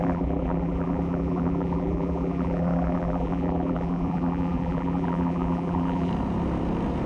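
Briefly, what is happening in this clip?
Dirt bike engines running on the road, their pitch rising and falling as the throttle opens and closes. The rider's own bike is the nearest and loudest.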